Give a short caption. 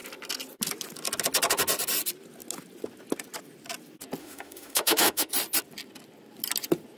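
Hand ratchet clicking in quick runs, with metal clinks, as the radiator mounting bolts are backed out.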